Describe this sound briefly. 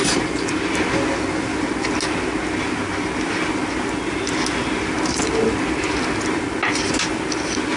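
Scattered sharp metallic clicks and clinks from a stainless-steel Omega Geneve watch case and link bracelet being handled.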